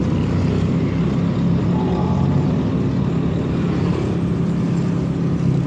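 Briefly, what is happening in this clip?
Motor vehicle engines running steadily in slow traffic, heard from a moving motor scooter: a continuous low drone with road noise.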